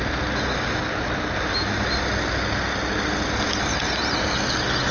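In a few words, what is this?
model airplane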